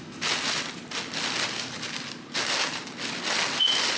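Clear plastic clothing bag crinkling and rustling in irregular handfuls as a garment is handled inside it, with a sharper crackle near the end.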